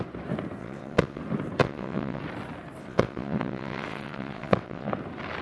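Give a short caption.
Aerial fireworks bursting overhead.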